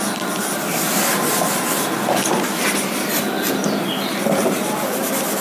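Whiteboard eraser rubbing across a whiteboard, wiping off marker writing; faint.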